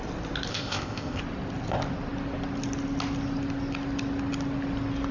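Small clicks and light crackling as the glued-in battery cells of a late 2013 MacBook Pro are gripped and lifted out of the aluminium case, with one sharper click about two seconds in. A faint steady hum runs underneath from then on.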